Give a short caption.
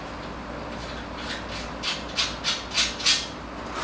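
Short scraping strokes.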